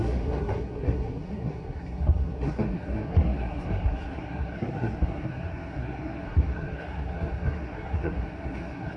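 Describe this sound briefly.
Interior running sound of an E233-7000 series electric train slowing into a station. The traction motor and inverter whine slides steadily down in pitch, and the wheels click over rail joints.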